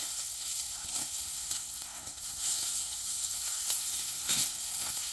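Dry wheat stalks rustling and crackling as they are cut by hand with sickles and gathered: a steady dry hiss with scattered soft crunches.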